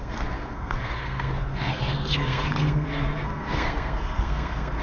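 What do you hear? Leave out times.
Footsteps on a forest track, a regular run of short crunching steps.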